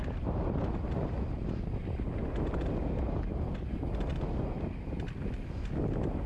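Wind buffeting the microphone as a mountain bike rides fast down a dirt trail, over a steady rumble of tyres on the ground, with scattered small ticks and rattles from the bike.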